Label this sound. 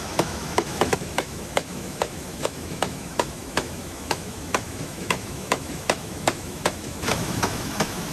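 chopping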